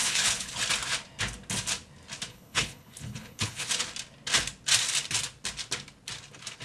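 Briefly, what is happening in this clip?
Parchment paper crinkling and rustling on a metal baking sheet as bread dough is folded and rolled on it, in a quick, irregular run of rustles and light clicks.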